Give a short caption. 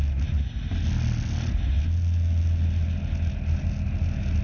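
Onboard sound of a motorcycle at track speed: heavy, steady wind rumble on the microphone with the engine running underneath.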